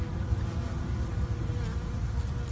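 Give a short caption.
A cluster of honeybees on exposed honeycomb in a rotten log, buzzing in a steady low drone; in the cold the bees are sluggish, almost hibernating.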